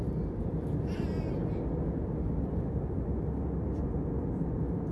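Steady low cabin rumble of an Airbus A320: engine and airflow noise. Faint voices come through about a second in.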